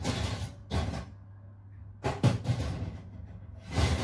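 Metal oven rack being slid and set lower in an oven: a handful of separate scrapes and clanks, the sharpest knock about two and a half seconds in.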